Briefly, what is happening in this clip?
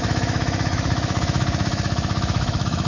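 Small stationary engine of a homemade cart-mounted orchard blower-sprayer running steadily, with a fast, even chugging beat over the rush of the blower's air.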